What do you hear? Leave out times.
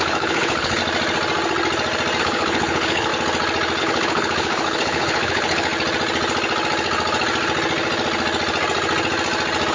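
A small boat engine running steadily with a fast, even beat.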